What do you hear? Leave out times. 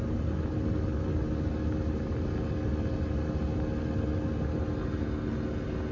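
Outboard motor of a small boat running steadily under way, with water rushing along the hull.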